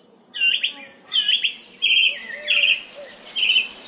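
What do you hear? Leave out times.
Songbirds singing.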